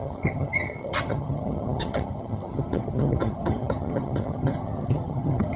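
Indian ringneck parakeet giving one brief faint squeak about half a second in, among scattered faint clicks and taps.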